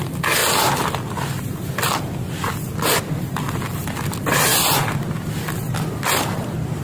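Handfuls of dry, crumbled concrete grit crunching and pouring back into a bucket through the fingers. There are about five separate gritty, hissing pours a second or so apart.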